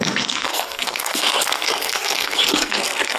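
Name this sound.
cat eating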